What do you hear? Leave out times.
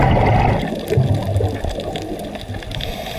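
Scuba regulator exhaust.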